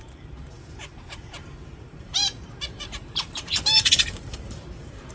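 Young budgerigars chirping: scattered short chirps, one louder call near the middle, and a quick burst of loud chirps about three and a half seconds in.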